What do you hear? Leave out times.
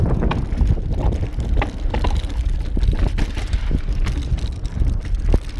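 Mountain bike riding over a rocky dirt trail: heavy wind rumble on the camera's microphone, with crunching tyres and frequent sharp clicks and rattles from the bike over rocks.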